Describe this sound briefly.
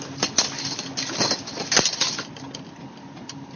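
Handling of a steel tape measure: scattered clicks and light rattling.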